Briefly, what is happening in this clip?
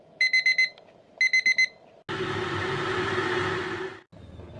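Small battery alarm clock beeping its alarm.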